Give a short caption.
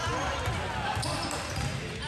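Basketball game sounds in a school gym: the ball bouncing on the hardwood floor, sneakers squeaking, and spectators talking and calling out.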